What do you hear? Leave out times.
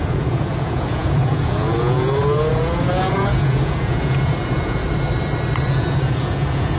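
Small brushed DC motor pressed against a plastic controller case, buzzing as it runs under PWM speed control.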